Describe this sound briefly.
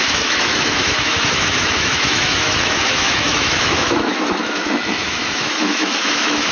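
Rushing floodwater from a flash flood, a loud steady noise of fast-flowing muddy water.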